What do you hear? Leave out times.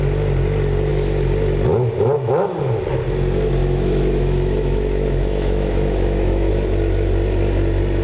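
2007 Suzuki GSX-R600's inline-four engine idling through a Jardine aftermarket exhaust with a steady, nice rumble.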